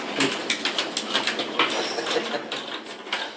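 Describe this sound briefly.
Irregular clicking and scraping of a frightened miniature schnauzer's claws scrabbling on a hard elevator floor.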